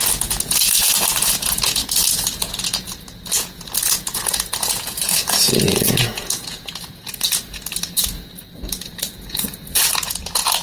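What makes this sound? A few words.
pack wrapper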